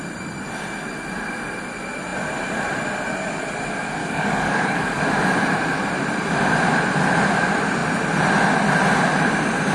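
Moscow Metro train running through the station: a steady rumble of wheels and motors with a faint high whine, growing louder from about three and a half seconds in.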